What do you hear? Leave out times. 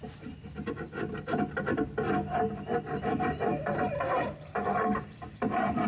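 A hand scraper rasping along the wooden perches of a chicken coop in clusters of quick back-and-forth strokes, scraping off droppings.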